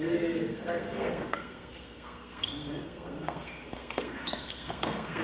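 A man thrown to the floor in a stick-fighting takedown: several sharp knocks and a thud of a body hitting the floor, among low voices.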